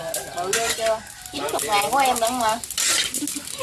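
Voices talking quietly in the background, with a few sharp clinks of a metal spatula against a wok as pieces of octopus are stir-fried.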